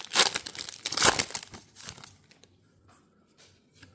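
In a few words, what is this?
card pack wrapper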